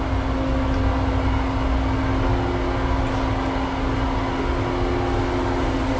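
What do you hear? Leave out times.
Inside a moving 1950 Otis single-speed traction elevator car: a steady low rumble and hum of the car travelling, with the cab's ventilation fan running throughout.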